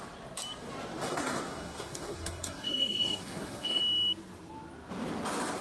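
Railway ticket vending machine: a short beep about half a second in as the fare is pressed on the touch screen, then a low hum while the ticket is issued and two longer, louder high beeps a second apart as the ticket comes out of the slot, over station background noise.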